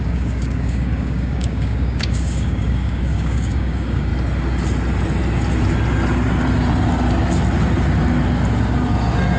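Steady low rumble of street traffic, with a vehicle engine tone passing through around the middle and a few faint clicks.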